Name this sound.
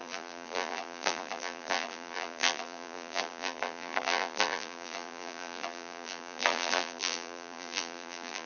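frying dough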